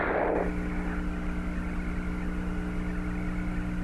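Steady hum and faint hiss of the Apollo air-to-ground radio downlink with no one speaking. A short burst of static in the first half-second marks the end of a transmission.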